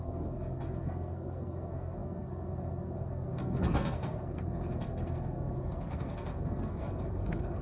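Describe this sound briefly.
Inside a moving bus: the engine and road noise make a steady low rumble.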